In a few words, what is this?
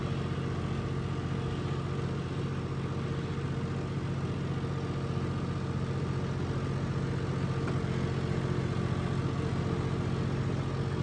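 tractor engine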